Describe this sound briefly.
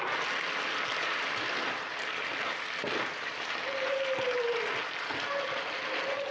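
Sauced vegetables sizzling in a frying pan as they are stirred and tossed with a wooden spatula and chopsticks.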